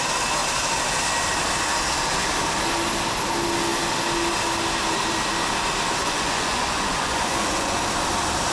construction noise inside the dom cathedrale in the morning time
soundmap nrw - social ambiences and topographic field recordings